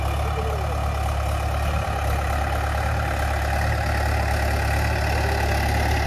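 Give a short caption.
Mahindra 475 DI tractor's diesel engine running as it ploughs.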